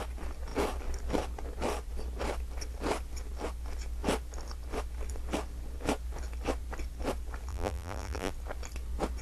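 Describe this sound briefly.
Close-up eating of a chocolate-coated Tim Tam biscuit: crisp crunching bites and chewing.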